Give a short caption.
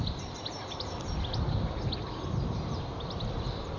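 Low, uneven wind rumble buffeting a Rode VideoMic Pro+ inside a furry dead-cat windshield.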